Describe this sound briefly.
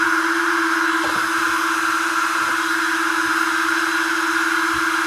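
ToolkitRC M8S charger's built-in cooling fans running at high speed, a steady whir with a constant hum beneath it, as the charger works under a full charge current of about 18 A.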